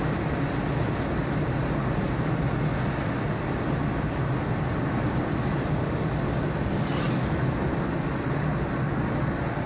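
Steady road noise of a vehicle driving at speed on a highway, mostly tyre and engine rumble, with a brief faint click about seven seconds in.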